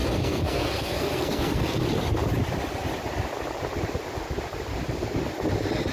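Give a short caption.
Wind buffeting the microphone outdoors.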